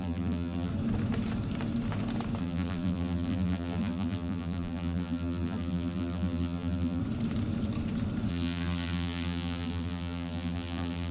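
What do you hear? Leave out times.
Hot oil sizzling and bubbling in a wok as food deep-fries, over the steady low rumble of the wok range's gas burner.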